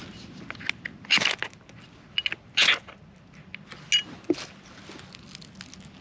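Ferro rod scraped hard with the spine of a knife, five or six sharp rasping strokes, the loudest two about one and two and a half seconds in, showering sparks onto birch bark tinder.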